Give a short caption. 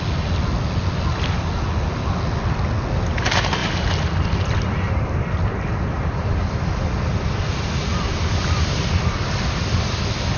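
Steady wind noise on the microphone mixed with waves washing on the lake shore, under a faint thin whine from the small electric motor of the radio-controlled plane in flight.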